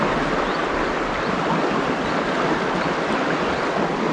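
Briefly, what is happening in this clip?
Steady rushing of a small river's flowing water, an even noise with no change in level.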